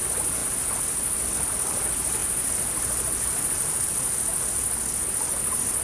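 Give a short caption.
A steady, high-pitched chorus of insects chirring over gently lapping water.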